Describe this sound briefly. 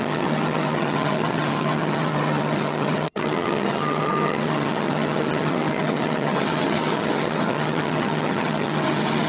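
São Paulo Metro Line 1 train standing at an underground platform with its doors open: a steady hum from the train.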